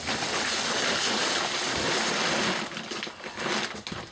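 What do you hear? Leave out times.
Filled sacks and a paper sheet being shifted and handled on a table.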